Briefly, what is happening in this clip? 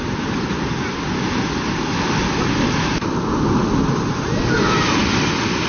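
Heavy ocean surf surging and breaking against layered coastal rocks, with wind on the microphone.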